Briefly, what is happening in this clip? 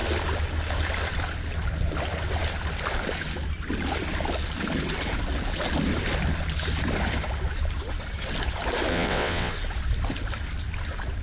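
Creek water rushing and splashing through a breached beaver dam, with irregular splashes throughout.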